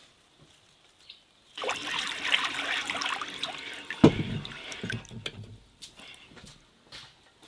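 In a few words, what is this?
rooster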